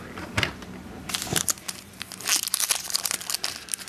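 Foil wrapper of a football trading-card pack crinkling and tearing as it is ripped open by hand. Two light knocks come in the first second and a half, then dense crackling fills the rest.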